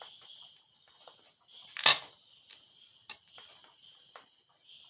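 A knife cutting and peeling a yellow cucumber on a ceramic plate: light scrapes and small taps, with one louder knock about one and a half seconds in. Crickets chirp steadily behind it.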